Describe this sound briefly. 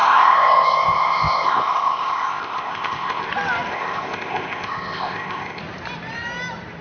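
Crowd cheering.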